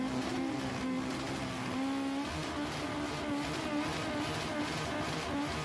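Motorcycle engine held at high revs during a burnout, the rear tyre spinning on the tarmac. The engine note holds steady, then steps up a little and wavers about two and a half seconds in.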